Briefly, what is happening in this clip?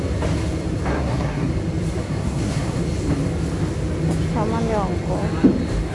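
Busy market-hall ambience: a steady low rumble with faint background voices.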